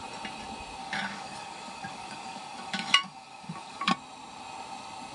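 Metal lid lifter hooking and lifting the lid of a cast-iron Dutch oven: three sharp metal clinks, the loudest about three seconds in.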